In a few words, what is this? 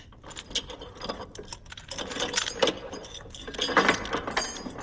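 keys and lock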